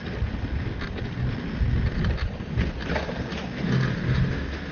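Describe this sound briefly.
Riding noise from a moving bicycle: wind buffeting the handlebar camera's microphone and tyres rumbling on pavement.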